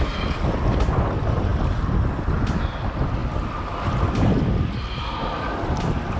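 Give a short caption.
Wind buffeting the microphone while a Penn spinning reel is cranked under load, reeling in a hooked stingray.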